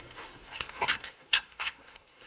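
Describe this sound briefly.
Scattered knocks, clicks and rustling as things are handled at a desk and a wicker basket is picked up and rummaged in.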